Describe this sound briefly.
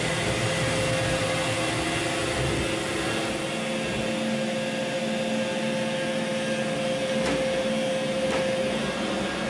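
iRobot Roomba i3 robot vacuum running on a hardwood parquet floor: a steady motor hum and hiss from its suction and brushes.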